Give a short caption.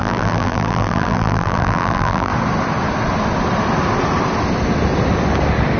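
Traffic on the street alongside.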